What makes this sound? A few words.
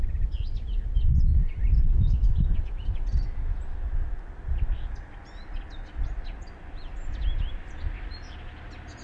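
birds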